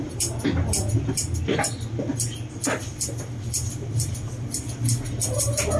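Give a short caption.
Grooming scissors snipping quickly and irregularly, many short sharp snips, as they trim a dog's head fur.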